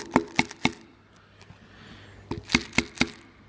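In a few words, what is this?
hammer tapping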